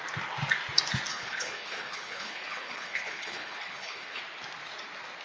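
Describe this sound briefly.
Applause dying away, thinning to a soft hiss and scattered single claps.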